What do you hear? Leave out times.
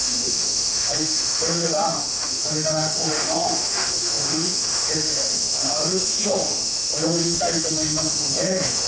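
A steady, high-pitched chorus of insects, crickets by their sound, runs without a break, with people's voices talking underneath it.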